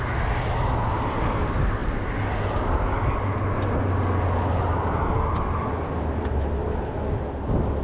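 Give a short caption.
Wind rumbling over an action camera's microphone as a bicycle rides along a highway shoulder.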